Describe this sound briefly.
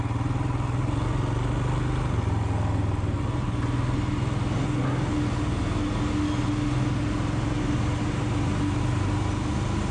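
Royal Enfield Himalayan's 411 cc single-cylinder engine running steadily at low speed while the motorcycle rides onto and along a ferry's car deck. Two sharp knocks come late on.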